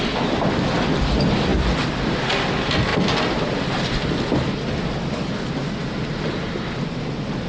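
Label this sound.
room noise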